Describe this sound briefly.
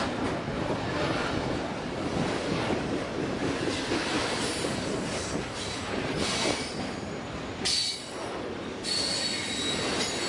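CSX double-stack intermodal freight cars rolling past close by, their wheels clattering over the rail joints in a steady, loud rumble, with brief high wheel squeals now and then.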